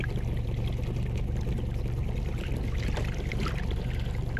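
Water splashing and trickling as a small snook held in the river at the boat's side thrashes just before it is released, over a steady low hum.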